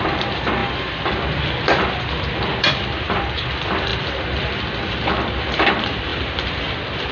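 Mint leaves, tomato and dal sizzling as they fry in a pan, with a metal spoon stirring and scraping through them and knocking sharply against the pan twice, about one and a half and two and a half seconds in.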